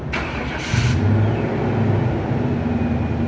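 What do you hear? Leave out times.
Duramax 6.6 L LML V8 turbo diesel starting.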